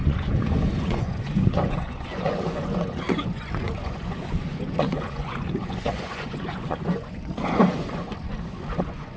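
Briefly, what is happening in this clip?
Wind buffeting the microphone over water lapping around a kayak on open sea.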